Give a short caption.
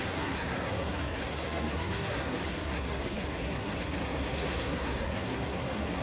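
CSX freight train rolling past, a steady, even noise of cars and wheels running on the rails.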